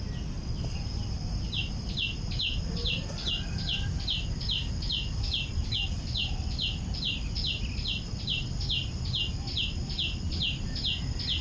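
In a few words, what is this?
chirping animal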